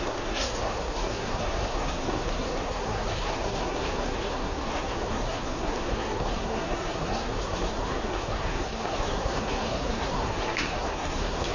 Court-St.-Étienne, Belgique - A rainy day
A morning rain, near a farm called "ferme de Sart". Early in this morning, all is quiet.